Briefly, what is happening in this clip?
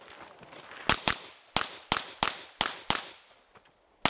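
Rapid strings of pistol shots during a practical-shooting stage run, fired mostly in quick pairs and clusters of several shots, with short pauses between groups as the shooter moves between positions.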